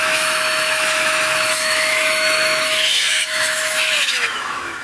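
Electric air duster blowing a jet of air onto a laptop's cooling fans to clear the dust: a steady motor whine under a loud rushing hiss. About four seconds in it is switched off, and the whine falls away as the motor winds down.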